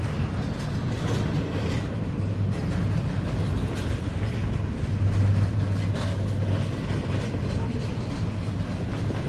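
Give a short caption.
Double-stack intermodal freight train's well cars rolling steadily past: a continuous loud rumble of steel wheels on rail, with frequent clicks as the wheels cross rail joints.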